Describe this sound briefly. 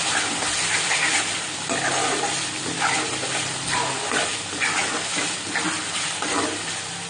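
Onion-garlic masala paste frying in oil in a metal kadhai, a steady sizzle.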